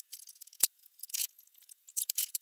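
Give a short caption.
Irregular light clicks, taps and scrapes of hand tools and metal parts being handled while a 3D printer's power supply and wiring are worked on; the sounds are thin and high-pitched, with short gaps between them.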